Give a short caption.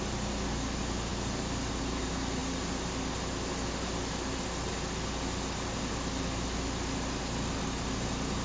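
Steady hum and rush of a Metro-North Comet II passenger coach, heard inside its small stainless-steel restroom.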